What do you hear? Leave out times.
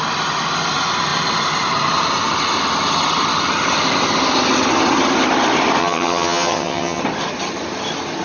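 Steady drone of a John Deere X9 1100 combine harvesting corn, with the tractor pulling the grain cart alongside.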